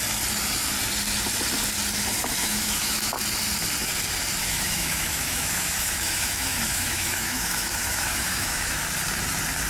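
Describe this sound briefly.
Sliced steak, peppers and onions sizzling steadily on a hot cast iron griddle as they fry, with a few faint clicks.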